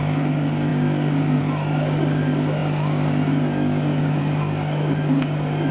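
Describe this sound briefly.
CO2 laser engraver-cutter's stepper motors whining as the head traces circles.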